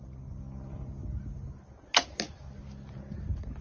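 A compound bow shot: the string is released with a sharp crack about halfway in, and a fainter smack follows about a quarter second later as the arrow strikes a block target 21 yards away.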